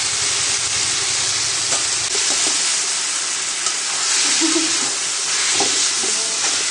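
Noodles and vegetables sizzling in a hot wok as they are stir-fried with a metal spatula: a steady frying hiss, with a few scrapes and taps of the spatula against the wok.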